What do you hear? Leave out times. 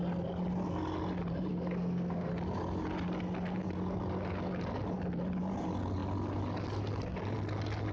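Bajaj Pulsar's single-cylinder engine running steadily under way.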